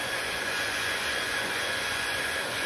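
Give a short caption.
Panasonic hair dryer blowing steadily as hair is dried, a steady rushing of air.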